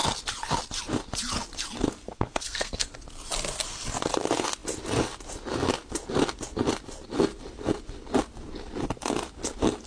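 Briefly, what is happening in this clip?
Ice being bitten and chewed right at the microphone.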